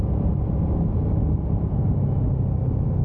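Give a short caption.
Royal Enfield Himalayan's single-cylinder engine running as the motorcycle rides.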